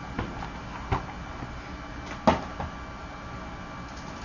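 Room tone with a few scattered short clicks and knocks, the loudest about two and a half seconds in.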